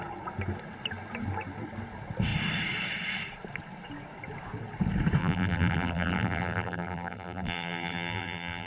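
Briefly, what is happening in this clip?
Scuba breathing heard underwater: a regulator hisses through four short inhalations, alternating with louder gurgling bursts of exhaled bubbles.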